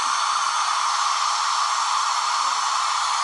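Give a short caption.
Steady hiss of test noise played through a car audio system during tuning, strongest in the midrange.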